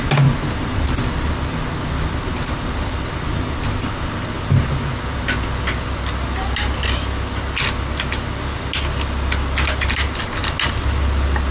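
Irregular light clicks, a couple of dozen of them, short and sharp, over a faint low hum.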